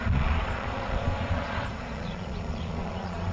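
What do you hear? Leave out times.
Distant rally car engine running hard along the stage, its note rising in pitch as it accelerates.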